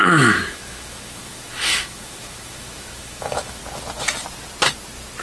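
A short, loud breathy vocal sound falling in pitch, like a snort or sigh, about a third of half a second in, followed by a few faint slides and taps of cardboard trading cards being handled and laid on the table.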